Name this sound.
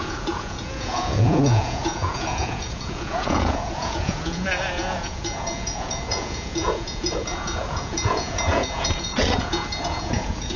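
sheep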